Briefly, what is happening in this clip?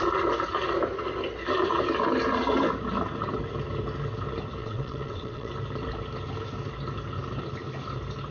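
Soapy water draining out of a stainless steel sink: a steady rush of water down the drain.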